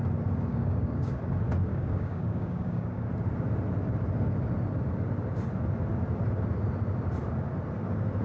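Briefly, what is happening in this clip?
A car's engine running steadily under road and tyre noise while driving along a highway, a low, even drone with no marked changes.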